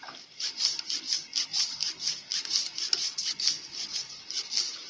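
Key turning the adjusting screw of a boring head, sliding its body out toward full offset: a faint, repeated rasping of metal on metal, about three or four strokes a second.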